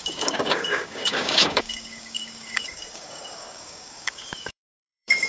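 Beagles yelping and whining excitedly, with metallic jingling from their collars as they run. The yelping stops about one and a half seconds in, leaving fainter jingling, and the sound cuts out for half a second near the end before the jingling returns.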